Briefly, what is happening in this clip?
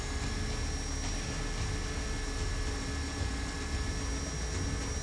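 Align T-REX 500 electric RC helicopter in flight, heard from a camera inside its scale fuselage: a steady high whine from the motor and drivetrain, wavering slightly in pitch, over a heavy low rumble.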